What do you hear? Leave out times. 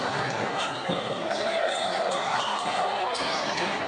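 Basketball game sounds echoing in a large gym: a ball bouncing on the hardwood court amid continuous crowd voices and shouting from the stands.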